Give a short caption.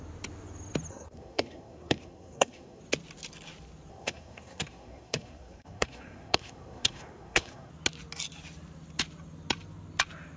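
Wooden pestle pounding chilies, garlic and salt in a wooden mortar.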